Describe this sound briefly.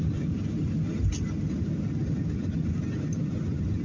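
Steady cabin noise of a Boeing 737 airliner climbing out after takeoff, heard from a window seat: a constant low rumble of the jet engines and rushing air.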